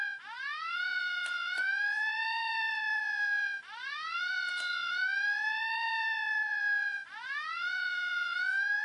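Police siren wailing in repeated cycles, about one every three and a half seconds: each sweeps up quickly, arcs slowly over and then drops away. A few faint clicks sound over it.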